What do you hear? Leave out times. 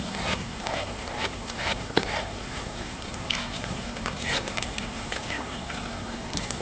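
A dog licking food crumbs off a towel: a long run of irregular wet smacks and tongue clicks over a faint steady hum.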